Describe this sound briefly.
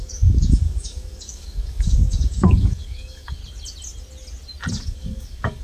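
Small birds chirping repeatedly in the background, over low rumbling bursts and a few sharp metallic clicks as a car's spare wheel is fitted onto the hub and its nuts started by hand.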